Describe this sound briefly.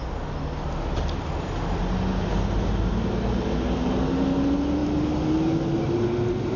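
Street traffic with a bus engine pulling away close by.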